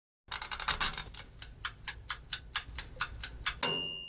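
Mechanical wind-up timer of a Bear toaster oven: a quick run of clicks as the knob is turned, then steady ticking at about four ticks a second. Near the end a single bell ding rings out briefly as the timer runs down.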